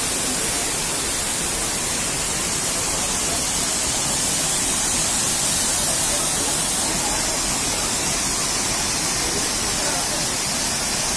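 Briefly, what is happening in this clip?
Steady rush of Dudhsagar Falls pouring into its plunge pool, an even, hissing roar of falling water that does not change.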